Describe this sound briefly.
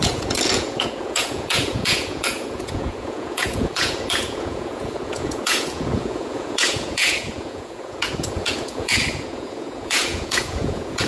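Irregular sharp taps and clicks, about twenty of them and often two or three in quick succession, as hand tools and small trimmer parts are handled and knocked together.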